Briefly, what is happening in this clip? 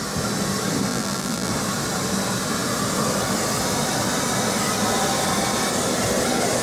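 Steam locomotive hauling a train of coaches.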